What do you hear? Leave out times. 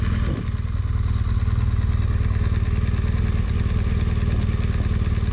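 BMW R1200GS flat-twin engine running while riding.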